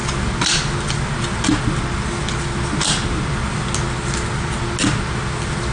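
A stack of glossy Panini Prizm basketball cards flipped through by hand, one card at a time: about five sharp clicks, a second or more apart, as each card is slid off the front of the stack.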